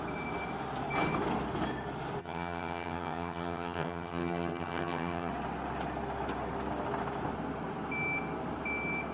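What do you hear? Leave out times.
Takeuchi TL140 compact track loader's diesel engine running as it drives on rubber tracks, with occasional knocks.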